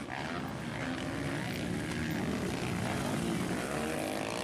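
Motocross bike engines running hard on the track, their pitch rising and falling as the riders rev and shift.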